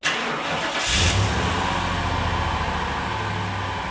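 An engine starting up, with a short hissy rise about a second in, then running steadily with a low, even hum.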